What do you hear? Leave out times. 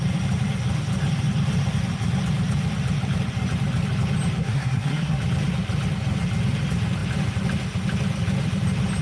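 Turbocharged Mustang drag car's engine idling steadily as the car rolls slowly, a deep low rumble heard from inside the stripped cabin.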